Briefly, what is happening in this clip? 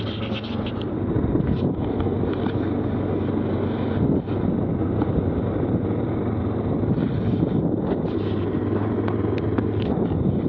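Stels 800D quad bike engine running steadily under way, over a dense rumble of riding noise.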